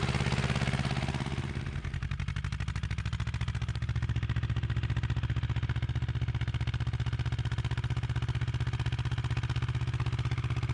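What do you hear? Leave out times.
Ursus C-330's two-cylinder diesel engine running steadily under load as the tractor pulls a plough through the soil.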